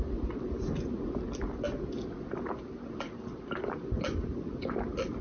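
A man drinking water in gulps from a bottle: faint swallowing and wet mouth clicks, irregular and scattered throughout.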